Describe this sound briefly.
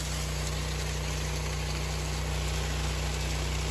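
Truck engine running steadily with a low hum.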